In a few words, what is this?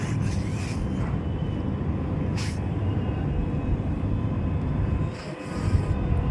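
wind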